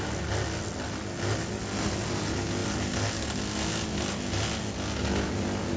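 Motorcycle engines running steadily and loudly under a dense wash of noise.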